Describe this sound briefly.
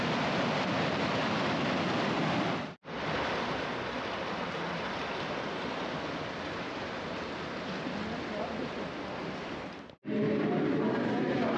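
Rushing water of a fast-flowing stream, a steady noise in several cut clips.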